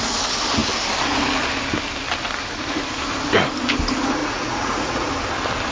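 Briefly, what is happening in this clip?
Model railway train running round the layout's track: the locomotive's small electric motor and wheels on the rails give a steady whirring rattle.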